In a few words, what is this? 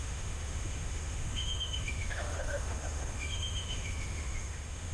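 turkey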